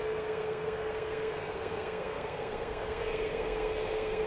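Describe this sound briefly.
Airbus A321neo's turbofan engines running at idle as the airliner taxis slowly after landing: a steady jet whine with one constant mid-pitched tone, growing gradually louder as it comes closer.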